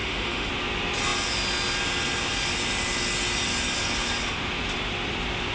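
Large vertical band sawmill blade cutting lengthwise through a log, a steady rasping saw noise over the machine's hum. A high hiss strengthens about half a second in and eases off near the end.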